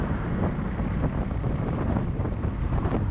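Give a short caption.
Wind buffeting the microphone of a camera riding on a road bike, a steady rushing noise with a fluttering low rumble.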